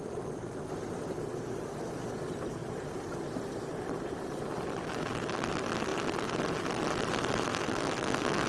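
Bunsen burner flame making a steady rushing noise that grows louder from about four and a half seconds in as the air control vent is opened. The extra air turns the flame toward a hot blue, buzzing flame.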